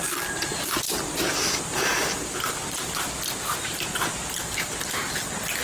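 Chewing crunches of a crisp fried cassava chip (kab-kab): a few sharper crunches in the first two seconds, then softer, regular chewing crunches about three a second.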